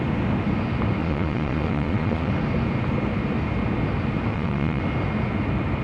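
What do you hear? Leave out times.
Inside a Shinkansen bullet train's passenger cabin at speed: a steady rumble and rushing noise, with a faint steady high whine over it.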